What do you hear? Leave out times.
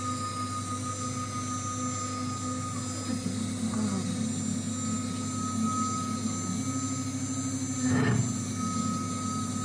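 Small DIY CNC machine spot-drilling an aluminium block: the spindle and drive motors run steadily with a high whine and a lower hum that shifts in pitch as the machine moves.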